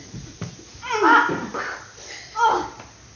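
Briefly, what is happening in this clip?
Boys' shouts and yelps during rough play-wrestling.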